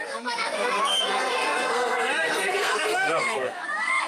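A crowd of children's voices talking and shouting over one another, a dense, busy chatter with no single speaker standing out.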